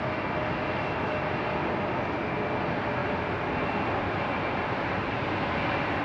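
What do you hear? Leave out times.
Jet engines of a Boeing 777-300ER at low taxi power as it lines up on the runway: a steady rushing noise with a faint whine.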